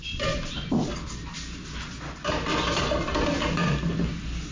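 Soft knocks and scraping of cookware being handled at the stove, busiest in the second half, over a low steady hum.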